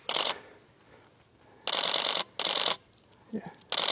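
Canon DSLR shutter firing in rapid continuous bursts: a short burst about a third of a second in, then two longer bursts about two seconds in, each a quick run of mechanical clicks.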